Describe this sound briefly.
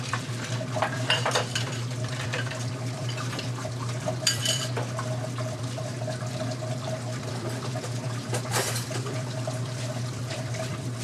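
Dishes and cutlery clattering in a stainless-steel kitchen sink, with water running, over a steady low hum. The clatters come in bunches.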